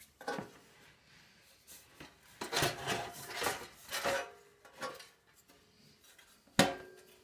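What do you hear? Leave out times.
Sheet-metal toaster casing and frame clattering and clinking as they are handled and fitted together, in irregular knocks and scrapes.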